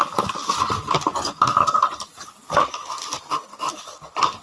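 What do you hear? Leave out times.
Red scissors snipping and scraping against a cardboard doll box, with the packaging crunching and crackling as the wire ties holding the doll are cut and pulled free.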